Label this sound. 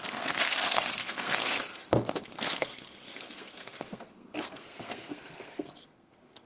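plastic wrap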